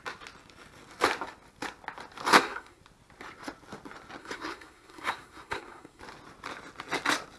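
Padded paper mailer being opened by hand: irregular bursts of paper crinkling and tearing, the loudest about a second and two and a half seconds in.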